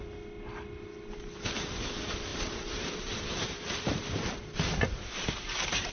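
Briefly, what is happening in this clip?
Plastic trash bags rustling and crinkling as gloved hands dig through them, with small knocks and clatters of items shifted among the bags.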